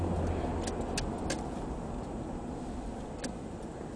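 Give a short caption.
Steady low rumble of road and engine noise inside a moving car, with a few light clicks.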